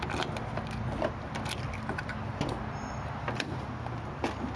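Key working in a Chevrolet Express van's door lock, then the door unlocking and opening: a run of sharp metallic clicks and knocks from the key, lock and latch.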